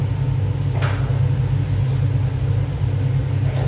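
Steady low mechanical hum, with a short soft rush of noise about a second in and another near the end.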